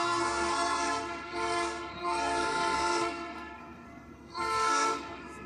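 Diesel locomotive's multi-note air horn sounding a series of blasts: a long one, a short one, another long one, then a short one about four and a half seconds in. Under the horn is a low rumble from the passing work train.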